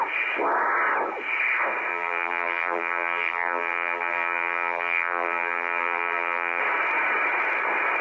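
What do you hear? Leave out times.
Icom communications receiver in upper sideband being tuned by hand across the 12.8–13 MHz shortwave band: a steady hiss of static with whistles sliding up and down in pitch as signals pass through the tuning.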